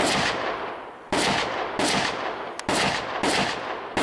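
Rifle fired in a string of single shots at steel targets: six sharp cracks in about four seconds, irregularly spaced, each trailing off in a long echo.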